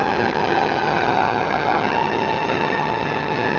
The station of the MCC "Ploshad Gagarina". You can hear people talking on the platform, the train pulls up, announces its arrival, the doors open, people are actively walking, then the doors close and the train leaves. You can hear people talking again. Covered platform.
Центральный федеральный округ, Россия